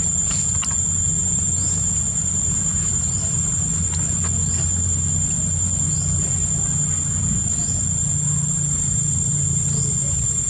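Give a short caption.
Insects droning in a steady high-pitched whine.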